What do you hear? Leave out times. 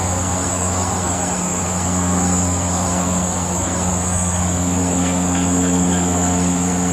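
Insects trilling in one steady, unbroken high-pitched chorus, with a low droning hum underneath that shifts in pitch and strength.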